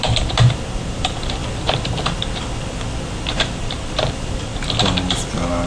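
Computer keyboard keystrokes: irregular clicks of someone typing a short line of code, a few keys at a time with short pauses between.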